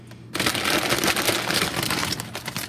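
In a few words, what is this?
plastic bag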